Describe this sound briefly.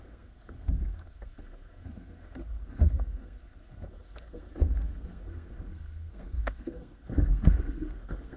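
Water rushing and splashing along the hull and outrigger float of a wa'apa outrigger canoe under sail.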